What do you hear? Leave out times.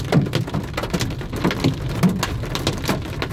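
Heavy summer rainstorm: rain falling hard, with many separate drops striking close by as sharp irregular ticks over a steady low rumble.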